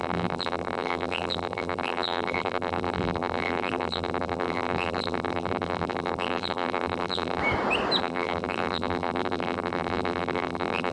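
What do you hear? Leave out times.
Small birds chirping: short high chirps, repeated many times, over a steady background hiss.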